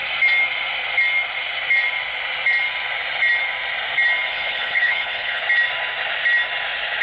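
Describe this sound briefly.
HO-scale Broadway Limited Pennsylvania Railroad Centipede diesel locomotive models running with a long coal train.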